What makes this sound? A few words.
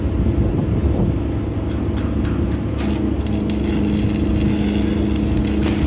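arc welding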